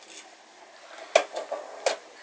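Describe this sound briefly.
Blue protective shipping tape being peeled off the plastic body of a new Brother NV180D sewing and embroidery machine: scattered sharp taps and ticks of fingers and tape on plastic.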